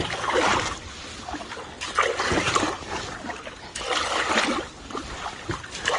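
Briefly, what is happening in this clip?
Wooden canoe paddles pulling through calm water.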